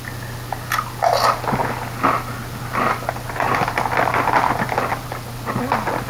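A Doritos tortilla chip bitten into with a sharp crunch about half a second in, then chewed with a run of irregular crunches.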